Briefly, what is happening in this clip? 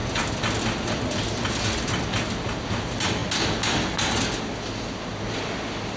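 Wooden hand rammer knocking as it packs molding sand into the cope of a metal casting flask: a run of dull knocks.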